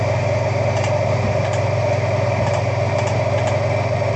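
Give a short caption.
Scattered faint clicks of a computer mouse and keyboard over a steady low hum.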